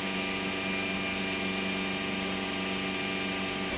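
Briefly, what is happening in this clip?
Suzuki Swift's 1.3-litre four-cylinder petrol engine held at raised revs with a steady note.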